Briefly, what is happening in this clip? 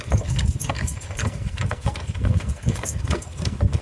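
Footsteps on wooden stairs.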